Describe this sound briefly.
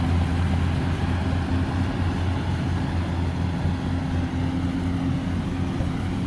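Yanmar rice combine harvester running steadily as it harvests standing rice: a continuous engine drone with a low, level hum.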